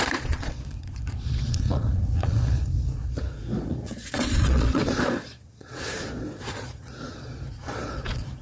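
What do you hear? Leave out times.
Plastic bags and loose trash rustling and crinkling in irregular bursts as garbage is picked out of a car's interior by hand.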